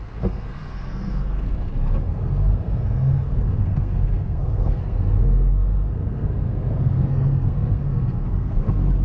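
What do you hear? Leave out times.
Car driving on a city road, heard from inside the cabin: a steady low rumble of engine and tyre noise.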